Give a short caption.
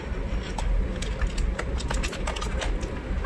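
Scattered small clicks and taps of fingers working wires and parts into a laptop's plastic chassis during reassembly, over a low rumble.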